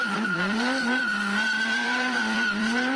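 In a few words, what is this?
motorcycle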